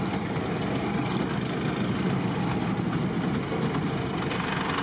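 Off-road 4x4's engine running steadily, heard from inside the cab.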